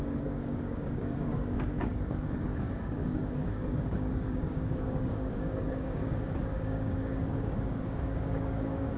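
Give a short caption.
Honda CB125R's single-cylinder engine running through its stock exhaust at road speed, with wind rush on the microphone.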